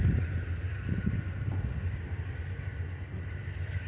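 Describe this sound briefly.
Amtrak Superliner bilevel passenger cars rolling past close by.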